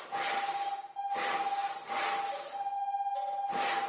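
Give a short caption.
Lie-Nielsen tapered crosscut hand saw cutting through a wooden board in quick, even back-and-forth strokes.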